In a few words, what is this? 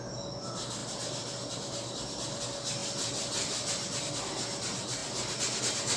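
paintbrush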